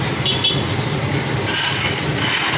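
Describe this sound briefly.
Steel shovel scooping crushed stone on a truck bed and tipping it into wicker baskets.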